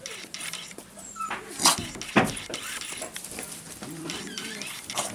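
A dog getting on and off an inflatable rubber exercise ball on a tile floor, with scuffs and clicks and two sharp knocks about two seconds in. It gives a few high whimpers near the end.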